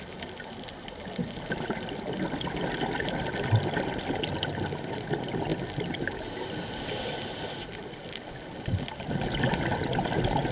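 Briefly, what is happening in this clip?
A scuba diver breathing through a regulator underwater.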